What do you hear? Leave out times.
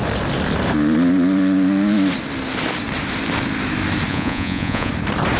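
Motocross dirt bike engine ridden hard around a track. Its pitch climbs in several runs as the throttle is opened through the gears, and falls away between them on shifts and off-throttle.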